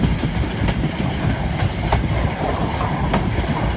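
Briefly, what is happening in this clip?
LMS brake van rolling along the track: a steady rumble of wheels on rail, with irregular clicks and knocks over the rail joints.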